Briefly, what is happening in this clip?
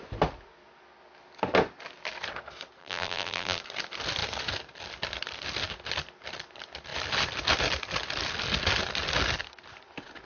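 Unpacking a plastic model kit: sharp knocks and clicks from the cardboard box and plastic parts runners on a table, and long stretches of crinkling as the paper instruction manual and the clear plastic bags around the runners are handled.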